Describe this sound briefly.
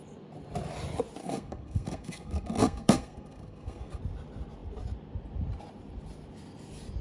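A cardboard shipping box being handled and opened by hand: cardboard flaps rubbing and scraping.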